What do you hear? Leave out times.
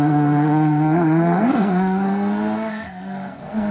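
Fiat Grande Punto rally car driven hard on a gravel stage: the engine runs at high revs over the hiss of spraying gravel. The revs dip and pick up again as it shifts.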